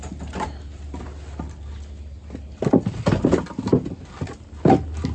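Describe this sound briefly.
Split oak firewood pieces knocking and clacking together as they are handed up and stacked into a wire-caged IBC tote, in several clusters of sharp knocks. A steady low hum runs underneath.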